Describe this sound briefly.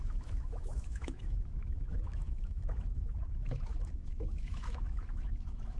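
Wind rumbling on the microphone over water slapping and splashing around a canoe hull as it is paddled into a headwind.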